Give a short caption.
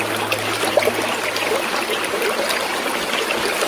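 Flowing water babbling and splashing steadily, as in a rocky stream.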